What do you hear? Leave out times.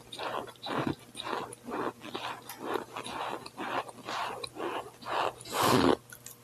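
A person chewing and biting cold boiled cornstarch chunks.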